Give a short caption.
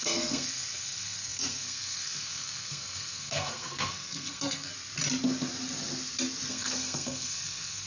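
Spatula stirring moong dal dumplings through masala frying in oil in a steel kadai, with irregular knocks and scrapes against the pan over a steady sizzle.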